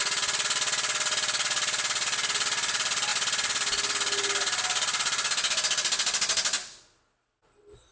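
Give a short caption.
Air-driven hydraulic pump of a Strongway 50-ton pneumatic/hydraulic shop press running with a steady, rapid chatter as the ram is driven down to dimple an aluminum panel over a die.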